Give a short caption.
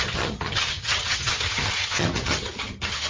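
Empty plastic water bottles crackling and crunching under bare feet, with several dull thumps as feet come down on the wooden floor.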